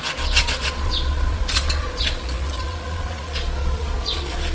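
A hand chisel gouging and scraping into the wood of a red-bud ficus stump, a run of short, irregular strokes over a low rumble.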